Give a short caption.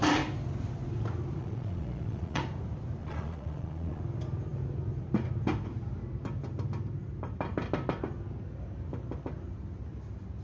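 Wooden window frames being handled and set down on a tile floor: sharp wooden knocks and clatters.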